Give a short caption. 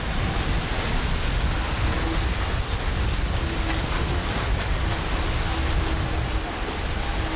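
Surf and wind buffeting the microphone.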